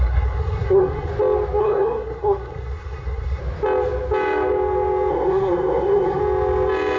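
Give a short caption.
Amtrak GE P42DC diesel locomotive's air horn, blown as a long, drawn-out horn show.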